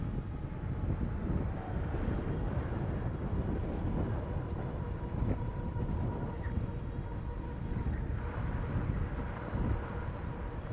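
Wind buffeting the microphone and fat tyres rumbling over a sandy dirt road as a RadMini electric bike rides along, with a faint steady whine underneath.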